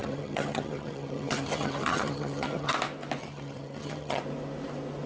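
Paper dollar bills and a clear plastic zip envelope in a ring binder being handled: scattered short crinkles and clicks, about a dozen, irregularly spaced.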